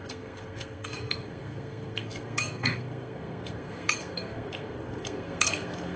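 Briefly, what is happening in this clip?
Metal spoon clinking against a ceramic bowl as food is scooped out: a dozen or so short, sharp ringing clinks at uneven intervals.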